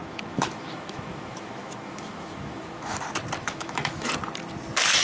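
Crackling and clicking of a clear plastic package being opened to take out a pop-it fidget spinner, with a single click early, scattered crackles from about halfway, and a loud crinkling burst about four and a half seconds in.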